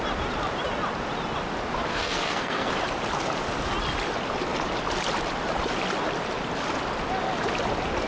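Steady rush of flowing water, with a couple of brief sharper sounds about two and five seconds in.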